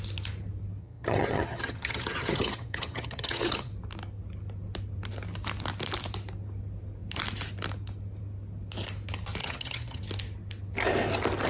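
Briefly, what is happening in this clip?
Paper and plastic packaging being handled: tissue paper, cardboard and a plastic bag rustling and crinkling as items are lifted out of a cardboard box, in short spells with pauses between them.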